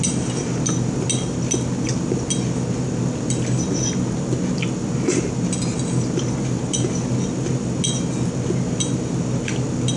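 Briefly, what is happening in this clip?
A metal spoon clinks and scrapes against a ceramic bowl in scattered light taps.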